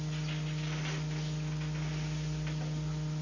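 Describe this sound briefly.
A steady low hum with several fainter higher overtones over an uneven low throb, and faint scattered ticks and rustles.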